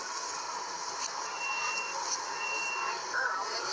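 Metro train door-closing warning beeps: two high beeps of about half a second each, a little apart, over the steady noise of the train and platform. A sharp click comes just before them. The audio is played in reverse.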